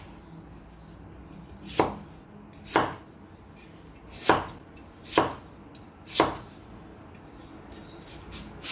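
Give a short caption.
Large kitchen knife cutting raw potatoes into wedges, each stroke ending in a sharp knock on an end-grain wooden cutting board.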